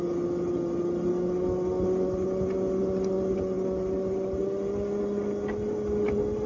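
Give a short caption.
A 7½-inch gauge ridable locomotive running along the track, moving a flatcar.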